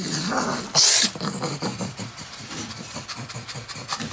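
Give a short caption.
Elderly pug sniffing and snuffling with her nose to the floor and at a food bowl, in many irregular short breathy bursts.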